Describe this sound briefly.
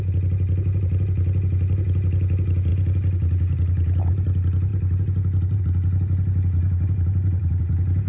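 Ducati SuperSport's 937 cc L-twin idling steadily through an aftermarket Austin Racing exhaust, just after being started.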